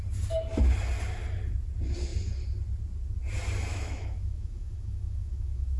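A person breathing audibly, slow breaths in and out while holding a stretch, three or four breaths in all. A single short knock about half a second in, over a steady low hum.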